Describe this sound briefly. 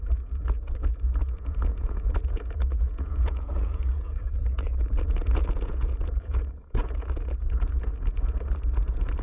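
Mountain bike riding down a dirt singletrack, heard from a camera on the bike: a constant heavy rumble on the microphone with tyre noise on dirt and many quick clicks and rattles from the bike over bumps.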